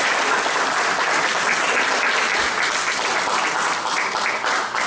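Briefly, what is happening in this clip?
Audience applauding steadily.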